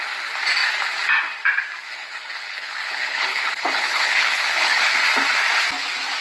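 Onion paste with garlic, ginger and kalonji paste frying quietly in butter and oil in a non-stick pan, a wooden spatula stirring and scraping through it. A few short knocks of the spatula against the pan.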